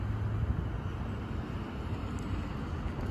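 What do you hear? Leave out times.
Street traffic: cars driving through an intersection, a steady low rumble of engines and tyres.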